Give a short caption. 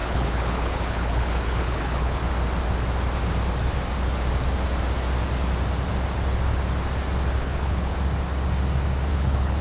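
Steady rushing noise with a low engine rumble, heard from inside a vehicle's cabin.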